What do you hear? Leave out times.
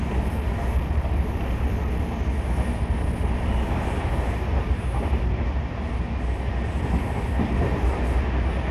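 Steady loud running noise of a moving express train heard at an open coach door: wheels rumbling on the track with rushing air.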